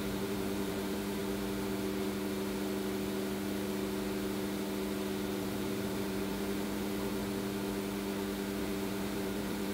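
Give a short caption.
Steady low hum made of a few held tones over a faint hiss.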